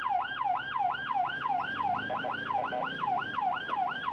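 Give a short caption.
Ambulance siren sounding a fast, evenly repeating up-and-down yelp, loud and continuous.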